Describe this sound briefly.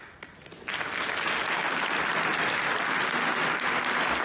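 A guitar ensemble's final note dies away into near quiet.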